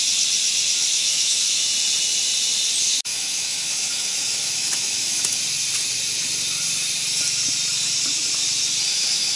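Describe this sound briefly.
Forest insect chorus: steady high-pitched buzzing of cicadas and crickets.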